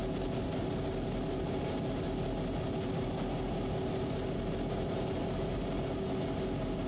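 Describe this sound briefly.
EMD GP38-2 diesel locomotive's 16-cylinder two-stroke prime mover running steadily, heard inside the cab.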